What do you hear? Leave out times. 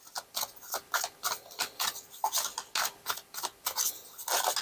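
A deck of tarot cards being shuffled by hand.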